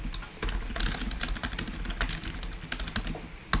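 Typing on a computer keyboard: an irregular run of quick keystroke clicks as a line of code is entered, over a steady low hum.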